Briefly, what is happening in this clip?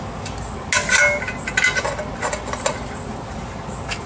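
Stainless sheet-metal coupling guards being fitted onto a Grundfos CR pump and screwed in place: irregular metallic clicks, taps and light scrapes.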